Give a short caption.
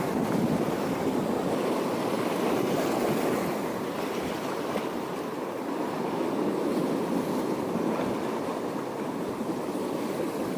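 Sea waves washing on a rocky shore, with wind on the microphone: a steady rushing that swells and eases gently.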